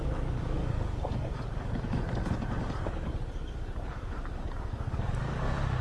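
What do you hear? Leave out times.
Honda ADV 150 scooter's single-cylinder engine running steadily at low speed over a rough dirt road, with small knocks and rattles from the bumpy surface.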